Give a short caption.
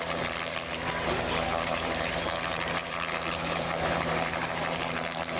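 Two-bladed light helicopter hovering low overhead: a steady, unbroken drone of rotor and engine with several constant tones.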